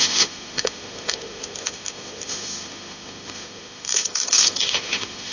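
A stack of trading cards handled by hand, cards slid and flicked off the top one after another: scattered light clicks and rustles of card stock, with a cluster of sharper snaps about three and a half seconds in.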